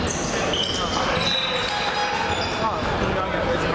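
A basketball being dribbled on a hardwood gym floor, heard in a large echoing hall, with voices in the background.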